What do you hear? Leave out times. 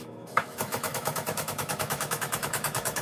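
A chef's knife chopping rhubarb stalks on a plastic cutting board.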